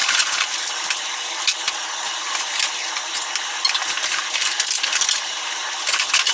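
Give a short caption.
Unpacking a boxed cordless lawn mower: cardboard scraping and flapping, packing material crinkling and mower parts knocking, as a busy, irregular run of sharp rustles and clatters.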